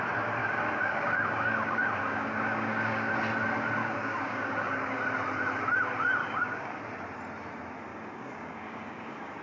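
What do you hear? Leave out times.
Emergency vehicle sirens.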